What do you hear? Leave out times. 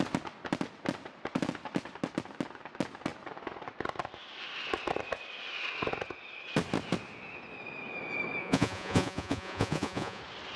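Aerial firework shells bursting.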